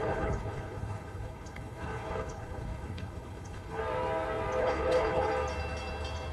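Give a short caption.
Multi-note air horn of an approaching CSX manifest freight led by a GP40-2 diesel locomotive, sounding a string of long blasts with one short one, in the pattern of a grade-crossing signal.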